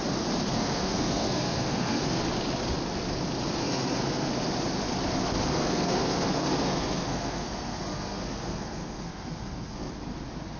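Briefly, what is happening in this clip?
WashTec SoftCare 2 Pro rollover car wash in its brush wash: spinning side and roof brushes swishing over a car.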